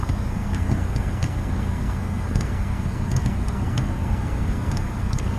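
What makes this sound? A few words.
computer mouse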